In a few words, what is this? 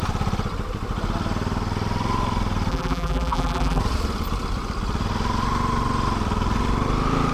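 motorcycle engine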